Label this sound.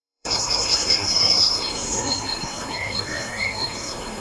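bird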